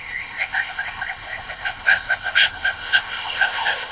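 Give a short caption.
Forest ambience: a steady high insect buzz with faint bird trills and chirps.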